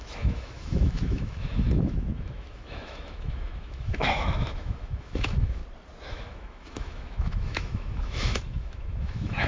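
Footsteps tramping over felled branches and brash, with irregular crunches and one sharp twig crack near the end, and wind rumbling on the microphone throughout.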